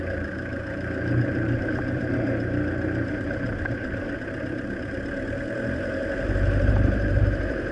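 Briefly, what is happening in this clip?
Off-road 4x4's engine running at low speed through deep mud ruts.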